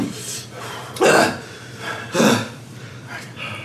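A man's sharp coughs, three of them about a second apart with the middle one loudest, brought on by the chili burn of extra-spicy instant ramen.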